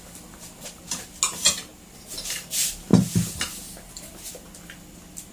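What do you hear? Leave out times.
Cutlery clinking and scraping against plates and disposable food containers as fried chicken is picked apart at a table.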